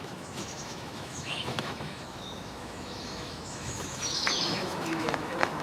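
Outdoor background noise with small birds chirping now and then, the chirps busiest a little after three and a half seconds in, along with a few faint clicks.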